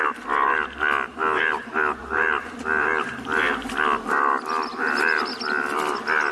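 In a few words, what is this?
bullfrog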